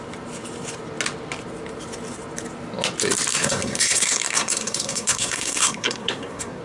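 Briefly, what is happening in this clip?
Foil hockey-card pack wrappers crinkling and tearing open, with cards sliding against each other as they are handled, in several bursts of rustling with short pauses between.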